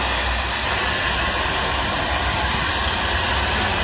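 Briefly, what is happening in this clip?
DOFF superheated steam cleaner's lance blasting steam onto concrete patio tiles, a steady hiss.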